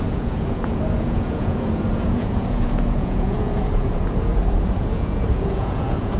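Rain falling on a clear umbrella held overhead: a steady hiss with small scattered drop ticks, over a low hum of street traffic.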